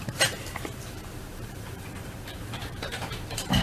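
Vintage trading cards and a soft plastic card sleeve being handled: two light clicks about half a second apart at the start, then faint rustling.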